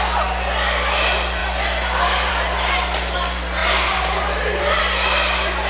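A basketball being dribbled on a hardwood gym floor, heard as faint irregular bounces over the low murmur of the gym crowd, with a steady electrical hum underneath.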